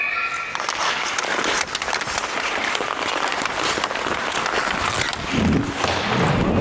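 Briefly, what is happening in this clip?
Hockey skate blades scraping and carving on ice.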